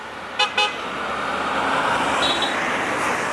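A motor vehicle passing on the road gives two short horn toots about half a second in, then its noise swells to a peak and eases off as it goes by.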